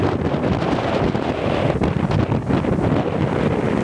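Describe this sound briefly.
Strong thunderstorm wind buffeting the microphone: a loud, rushing noise that surges and dips in uneven gusts.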